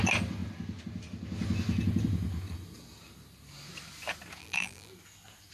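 A small engine, such as a motorcycle's, running with an even low pulse, fading out about two and a half seconds in. Then a few light metallic clinks as the aluminium final-drive gearbox cover of a scooter is handled and offered up to its gears.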